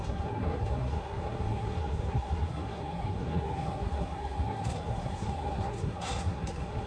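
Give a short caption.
E235-1000 series electric train heard from the driver's cab, running on the rails and slowing into a station.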